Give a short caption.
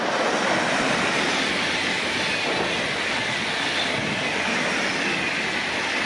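Deutsche Bahn train passing close by: a loud, steady noise of wheels on the rails.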